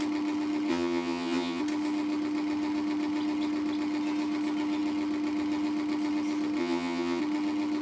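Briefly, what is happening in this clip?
Steady mechanical hum with one strong low tone, unchanging throughout, like a small electric motor running.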